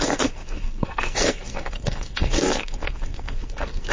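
Close-miked mouth sounds of noodles being slurped up in repeated sucks, about one a second, with wet smacking and chewing clicks in between.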